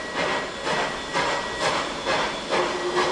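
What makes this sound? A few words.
steam locomotive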